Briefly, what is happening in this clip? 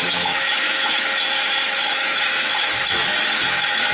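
Just Like Home toy microwave running, its turntable motor and gears making a steady mechanical whir as the plate turns.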